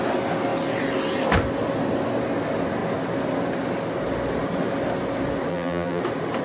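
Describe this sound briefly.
Dirt Devil Easy Elite SD40010 canister vacuum running with a steady whine.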